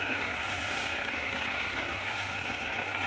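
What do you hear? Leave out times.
Powertrac Euro 47 tractor's diesel engine running steadily while it drives a compact round baler through paddy straw, growing a little fainter as the tractor moves away.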